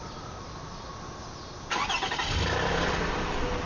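Car engine cranked by the starter and catching, about two seconds in, then running.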